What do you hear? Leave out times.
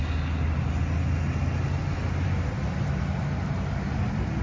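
Road traffic.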